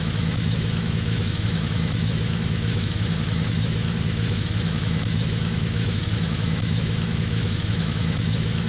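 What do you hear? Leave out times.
An engine idling steadily: an even low hum that does not change in pitch or level.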